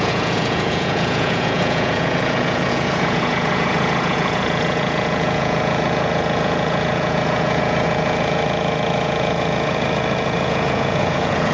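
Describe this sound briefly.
New Holland Boomer 40 compact tractor's diesel engine idling steadily.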